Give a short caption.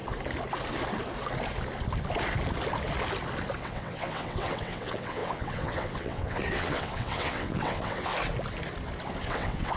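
Water rushing and splashing along the hull of a Catalina 22 sailboat under way, with wind on the microphone.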